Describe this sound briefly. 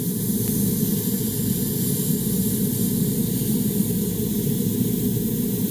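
Airbrush spraying paint: a steady, unbroken hiss of air.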